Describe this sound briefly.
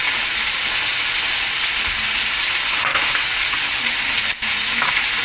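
Pork chops frying in oil in a pan, a steady sizzle.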